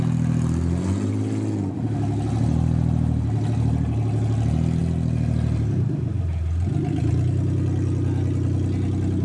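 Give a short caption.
Ford Bronco II's engine revving up and down as it is driven through mud.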